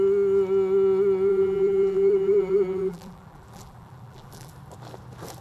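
A man's singing voice holds one long, steady note with a slight waver, with no accompaniment heard. It stops about two and a half seconds in, and a few faint taps follow.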